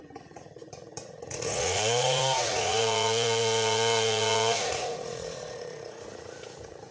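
Chainsaw revved up about a second in, dipping briefly, then held at high revs for about two seconds before being let back down to a low idle.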